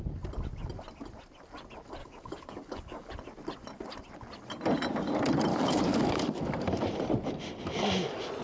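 Clothing scraping and rubbing against a body-worn camera, with scattered small knocks in an aluminum jon boat, turning loud and scuffling about four and a half seconds in as the people in the boat are jostled and the boat tips.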